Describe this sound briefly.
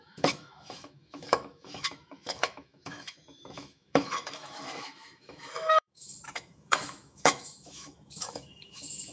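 Steel spoon scraping and knocking against a kadhai while ground coriander is stirred and dry-roasted on a low flame.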